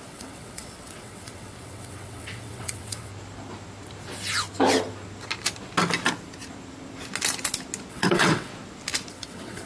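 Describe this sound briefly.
Handling noises of a flat lithium polymer battery pack in its paper and tape wrapping: rustling and crinkling, with scattered knocks on a wooden workbench.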